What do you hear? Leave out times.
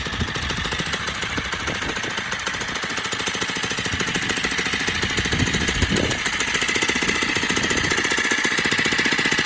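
Single-cylinder 79cc four-stroke engine of a motorized bicycle, idling steadily and running smooth.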